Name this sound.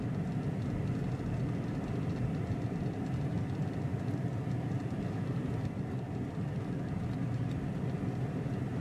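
car interior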